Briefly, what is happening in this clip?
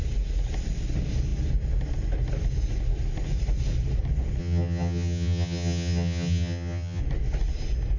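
Inside a KiHa 30 and KiHa 37 diesel railcar pair on the move: a steady low engine and running rumble with wheels on the rails.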